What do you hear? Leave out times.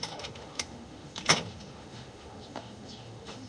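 Glass tea cups clinking together as they are handled and stacked.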